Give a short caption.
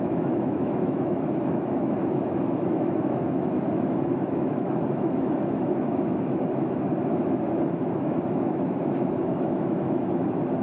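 Steady rumbling cabin noise of a jet airliner in cruise, engine and airflow noise heard from inside the cabin.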